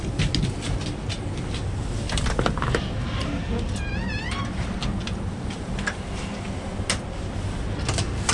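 Household doors being opened to let dogs out: handles and latches clicking, with the dogs' claws clicking and scrabbling on the hard floor. There is a brief wavering squeal about halfway, and a louder clatter near the end as the storm door swings open.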